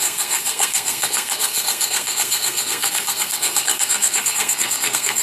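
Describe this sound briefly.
Retrol model walking beam steam engine running steadily on live steam, its exhaust and moving linkage making a fast, even rhythmic beat.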